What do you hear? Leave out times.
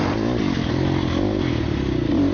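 Husqvarna FX 350 dirt bike's four-stroke single-cylinder engine running at changing throttle while being ridden along rough singletrack, heard from on the bike.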